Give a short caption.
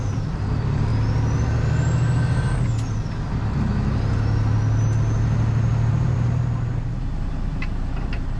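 Semi truck's diesel engine heard from inside the cab, pulling away and accelerating through the gears of its manual transmission.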